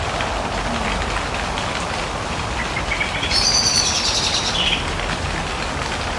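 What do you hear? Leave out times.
A steady hiss like rain or splashing water runs throughout.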